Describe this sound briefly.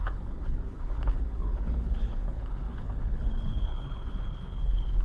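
Car cabin noise at low road speed: a steady low engine and tyre rumble, with a few sharp knocks.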